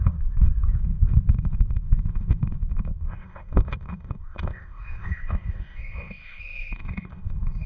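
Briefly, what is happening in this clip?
Young children squealing and shrieking in high, gliding voices, again and again, over a loud steady low rumble.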